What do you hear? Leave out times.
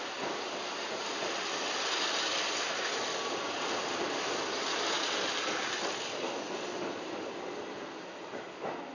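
Keihan electric commuter train pulling away from a station.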